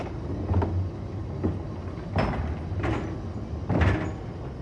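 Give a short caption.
Narrow-gauge goods wagons and vans of a heritage slate train rolling slowly past, wheels and couplings clanking irregularly over the rail joints over a steady low rumble.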